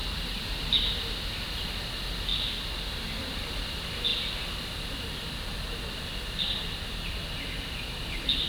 National Chi Nan University, Puli Township - In the Plaza
In the school's Square, Birdsong
Puli Township, Nantou County, Taiwan, 30 April 2015, 14:38